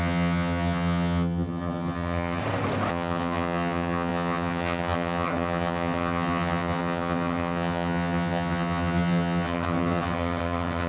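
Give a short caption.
2002 Mack RD688S roll-off truck's diesel engine running while its hydraulics fold the tarp arm down.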